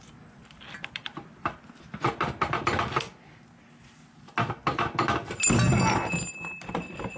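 Metal clinks and knocks as the carrier of a GM 10-bolt rear differential is pried and worked loose from its housing. A loud clunk comes about five seconds in, followed by a thin metallic ring that hangs on for a few seconds.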